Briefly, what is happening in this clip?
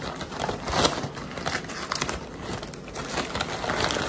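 Crinkling and rustling of a takeout food wrapper being handled and opened, with short sharp crackles throughout.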